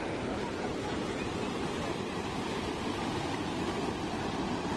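Water rushing over rocks and pouring down a small waterfall: a steady, unbroken rush.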